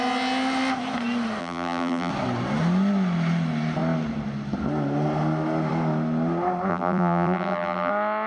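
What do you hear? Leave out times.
Race cars' engines revving hard through a cone slalom. The engine note climbs and falls again and again as the drivers accelerate, lift and brake between the chicanes, with a few brief drops at gear changes.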